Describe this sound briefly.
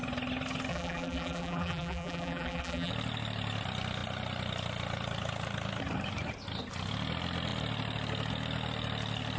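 Tractor engine sound running steadily for a miniature model tractor pulling a loaded trailer, its pitch shifting in small steps.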